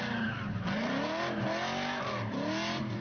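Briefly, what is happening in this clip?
Drift car being driven hard through a slide: the engine revs rise and fall over and over, mixed with the hiss of spinning, skidding tires.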